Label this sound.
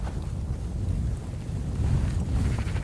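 wind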